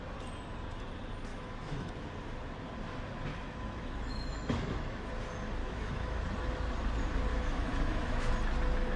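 A motor vehicle's engine rumbling nearby in a busy street, growing louder in the second half. There is a single sharp knock about four seconds in.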